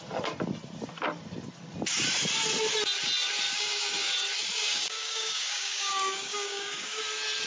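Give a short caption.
Angle grinder with a sanding disc running against a pine board: a steady motor whine with a hissing, scouring noise as the disc works the wood.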